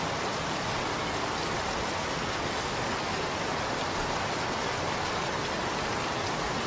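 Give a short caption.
Steady rain: an even hiss of many drops falling without a break.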